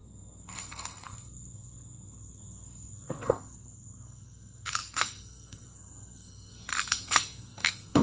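Scattered clicks and short scraping rustles of hand tools and wires being handled at the terminal blocks of an elevator control panel, in about five separate bursts. A faint, steady high-pitched whine runs underneath.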